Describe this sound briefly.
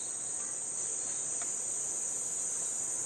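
A steady, high-pitched drone from a chorus of rainforest insects, unbroken throughout.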